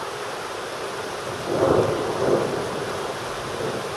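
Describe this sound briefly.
Steady rain falling throughout.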